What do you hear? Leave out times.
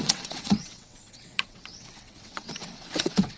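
Irregular knocks, slaps and rustling of a netful of freshly caught giant snakehead fish and the mesh of the net against the floor of a wooden boat.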